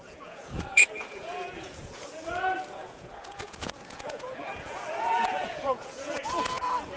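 Indistinct talk and shouts from players and spectators around a rugby pitch, picked up from a distance, with a single sharp thump about half a second in.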